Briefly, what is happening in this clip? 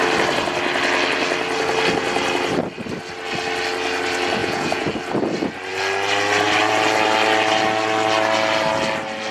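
ELA 08 gyroplane flying past: its engine and pusher propeller drone steadily.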